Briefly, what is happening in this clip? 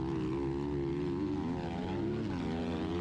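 Small four-stroke single-cylinder pit bike engine revving hard, heard from on the bike: the pitch climbs and drops again and again as the throttle is opened and closed through the turns and straights of a motocross track.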